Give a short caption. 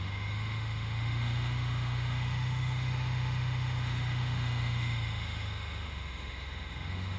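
ATV engine running under throttle on sand, its pitch rising and falling as it revs up and eases off several times.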